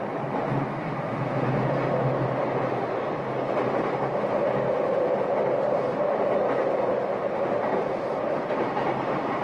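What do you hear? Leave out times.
JR East E233-7000 series electric multiple unit heard from aboard its motor car while running: a whine from the traction motors and inverter over steady wheel-and-rail noise, with wheels clacking over rail joints.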